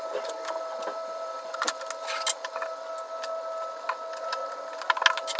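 Light clicks and taps of a phone and small tools being handled on a repair bench, sharpest about two and a half seconds in and again near the end, over a steady mid-pitched electrical hum with a fainter higher tone.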